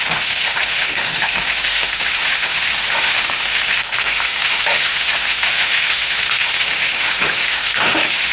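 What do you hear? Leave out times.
Chicken and pork belly pieces frying in hot oil: a steady sizzle with scattered crackles and pops.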